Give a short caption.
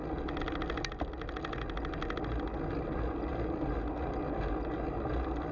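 Bicycle in motion heard on a GoPro's microphone: a loud, steady rush of wind and tyre noise with a low hum.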